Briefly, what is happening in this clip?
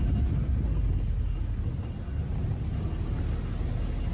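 Steady low rumble of a resort buggy driving along, heard from on board.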